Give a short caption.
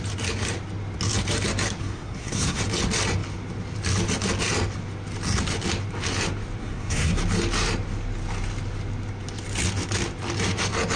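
Kitchen knife chopping fresh spinach stems on a glass cutting board.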